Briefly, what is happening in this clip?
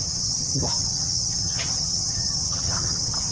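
Steady, high-pitched chirring of insects, unbroken throughout.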